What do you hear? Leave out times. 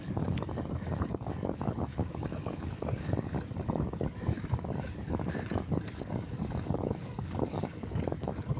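Wind buffeting the microphone of a handlebar-mounted camera on a moving mountain bike: a steady low rumble broken by many quick, irregular knocks.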